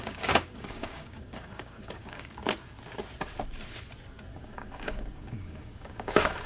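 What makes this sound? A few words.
plastic wrap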